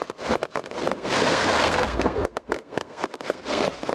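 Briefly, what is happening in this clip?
Fireworks crackling.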